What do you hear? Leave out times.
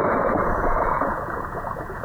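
Water from a burst water balloon gushing out of a hand and splashing into a shallow puddle.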